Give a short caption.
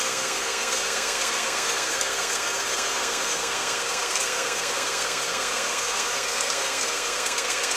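Case 885 XL tractor's diesel engine running steadily while driving along the road.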